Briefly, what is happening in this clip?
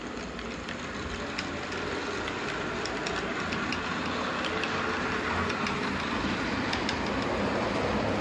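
HO scale model train running on the layout's track.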